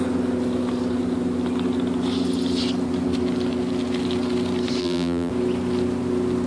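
Indian runner duck nibbling and rustling with its bill in grass and dry leaves close by: a run of small clicks and crackles about two to five seconds in, over a steady low hum.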